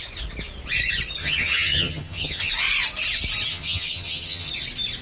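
A colony of cockatiels calling, many squawks and chirps overlapping in a continuous chorus.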